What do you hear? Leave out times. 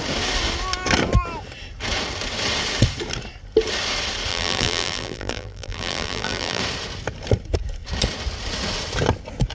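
Soil shovelled onto a tilted wire-screen sieve.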